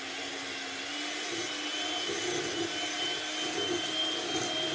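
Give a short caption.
Electric hand mixer running steadily, its beaters whisking a cream mixture in a glass bowl.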